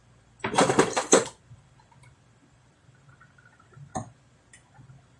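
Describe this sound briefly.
Sharp plastic-and-metal clicks and rattles as a stiff-latched wire connector on an amplifier circuit board is worked at by hand and with a tool.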